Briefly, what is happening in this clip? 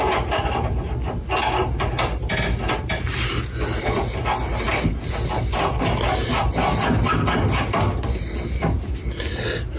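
Irregular small metal clicks, knocks and rubbing as a John Deere L130's tie rod end is worked onto the front spindle arm by hand.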